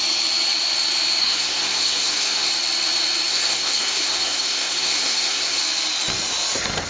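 Cordless drill running continuously with a steady high whine as it bores pilot holes through the van's sheet-metal roof. The motor winds down near the end, with a few knocks.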